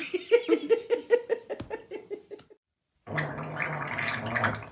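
A baby's long sputtering fart: a rapid train of short low pops, about four a second, for two and a half seconds. After a short gap comes a second, denser buzzing fart sound lasting about a second and a half.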